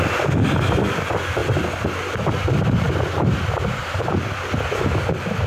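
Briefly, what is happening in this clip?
Motorcycle engines idling steadily in traffic.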